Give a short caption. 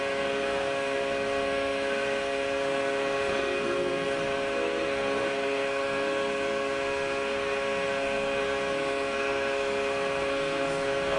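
Steady hum of many fixed tones from the compression testing machine.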